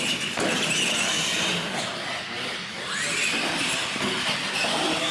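Electric R/C monster truck motors whining and rising in pitch as the trucks accelerate, twice over. There is a sharp knock about half a second in, as a truck comes off a wooden jump ramp.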